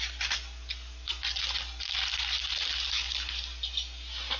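Paper fast-food packaging rustling and crinkling as it is stuffed into a paper bag: a quick run of small crackles and clicks, densest in the middle.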